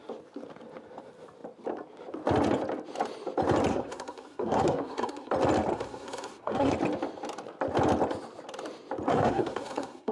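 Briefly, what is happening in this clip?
1937 Scott two-stroke twin being kicked over again and again without catching.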